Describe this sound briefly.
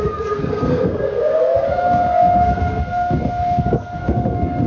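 Civil-defence air-raid siren sounding the air-raid alert signal in a test.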